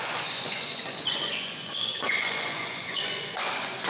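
Badminton rally: rackets hitting the shuttlecock in several sharp cracks, the loudest a little past halfway, with shoes squeaking briefly on the court floor between hits.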